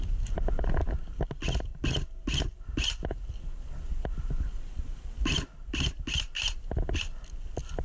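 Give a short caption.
Airsoft guns firing single shots in quick runs of sharp pops, several runs in a row, over the rustle and rumble of a player moving through dry brush.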